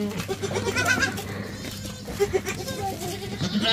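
A herd of goats bleating, many calls overlapping at different pitches, with a louder high-pitched bleat near the end.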